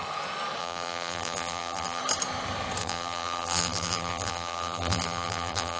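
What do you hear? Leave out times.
Electric hand mixer running on high speed, its beaters whisking an egg into choux pastry dough in a stainless steel saucepan: a steady motor whine with scattered sharp clicks.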